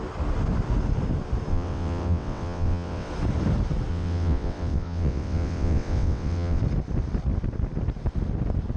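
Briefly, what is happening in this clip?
A light single-engine propeller plane's engine runs steadily on the ground.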